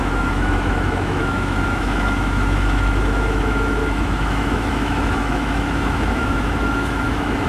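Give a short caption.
Heavy diesel engines of road-paving machinery running steadily, with a steady high whine throughout.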